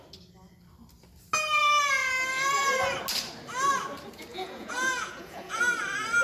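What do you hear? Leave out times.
A recorded human baby crying, played over the hall's speakers.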